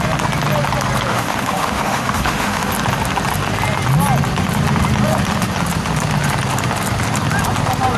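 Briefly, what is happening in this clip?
Many horses' hooves clip-clopping on an asphalt road as a line of riders passes at a walk, a dense, steady patter of hoofbeats.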